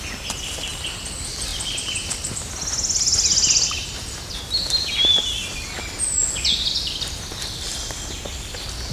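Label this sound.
songbirds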